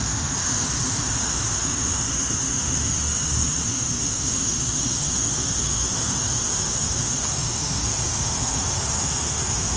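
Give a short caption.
A steady, high-pitched chorus of insects that runs without a break, with a low rumble underneath.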